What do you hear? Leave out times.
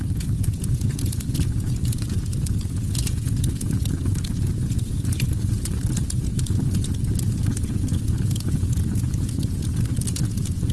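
A loud, steady low rumble with many small, scattered crackles and clicks throughout.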